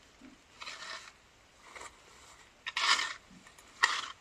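Metal-tined manure fork raking through straw over concrete: four scraping strokes, the last two loudest.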